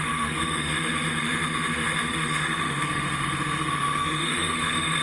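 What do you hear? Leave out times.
Small camera drone's motors and propellers running with a steady, many-toned whine, heard close-up through its onboard camera.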